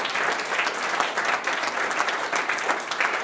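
Audience applauding: many people clapping, loud and steady.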